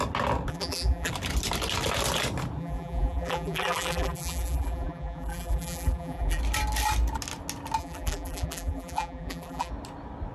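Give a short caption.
Pens, highlighters and markers clicking and clattering against each other, a metal mesh pen holder and the desk top as they are handled and sorted: irregular taps with a few short rattling stretches.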